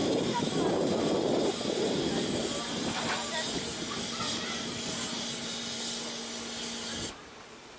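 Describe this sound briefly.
A steam locomotive, the DR class 65.10 tank engine 65 1049, letting off steam with a loud hiss and a steady low hum underneath.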